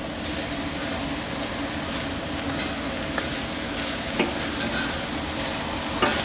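Pork tenderloin slices sizzling steadily on a hot, seasoned cast-iron plancha, with a few sharp clicks of metal tongs against the iron as the slices are flipped.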